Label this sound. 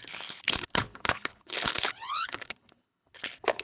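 crushing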